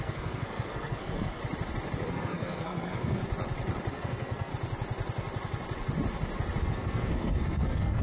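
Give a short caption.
A small motorcycle engine running on a ride, its pitch rising and falling with the throttle.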